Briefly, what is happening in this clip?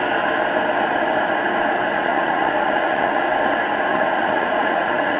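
Chinese diesel air heater running with its burn chamber cut open: a steady whir and rush from the fan and burner, with faint steady tones in it.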